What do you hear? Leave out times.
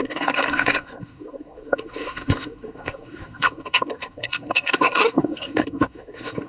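Hands and pliers working on a blender's motor base: irregular clicks, knocks and scraping of plastic and metal as the plastic drive coupling is worked off the motor shaft.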